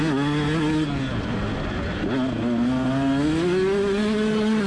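125cc two-stroke motocross bike engine heard from on board under hard throttle: the revs jump up at once, drop away about a second in, then climb steadily over the next couple of seconds and hold high.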